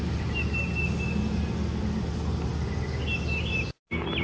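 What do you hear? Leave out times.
Steady low hum of a mass of honey bees on an open hive frame, with songbirds chirping in the background.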